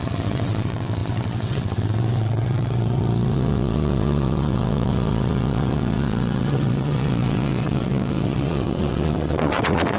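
Motorcycle engine running while riding, its pitch rising about one and a half seconds in and then holding steady. Wind buffets the microphone near the end.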